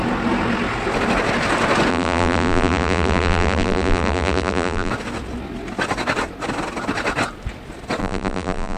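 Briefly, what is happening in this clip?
Soft, steady rubbing of a fabric upholstery cushion being scrubbed by hand, with a few faint knocks.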